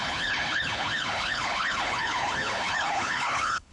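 British police car's siren sounding a fast up-and-down yelp, about two to three sweeps a second, with a slower wailing tone gliding down and then back up across it. It cuts off suddenly near the end.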